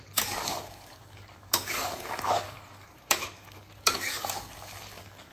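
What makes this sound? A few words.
stirring in wok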